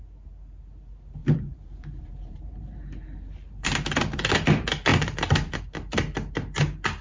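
A Thoth tarot deck being riffle-shuffled on a wooden tabletop. There is a single knock about one and a half seconds in, and then, from about four seconds in, a fast run of card flutters and clicks.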